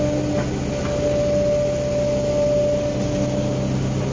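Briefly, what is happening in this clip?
Sumitomo S265 hydraulic excavator's diesel engine running steadily, with a steady hydraulic whine over it and a few knocks as the bucket digs and dumps soil.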